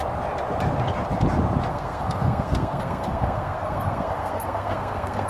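A steady low machine hum with a haze of noise, broken by scattered light clicks and knocks.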